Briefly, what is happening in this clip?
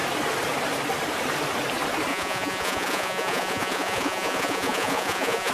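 Ocean surf washing over a rocky shore as a steady, even rush of water, with no distinct swells or separate wave crashes.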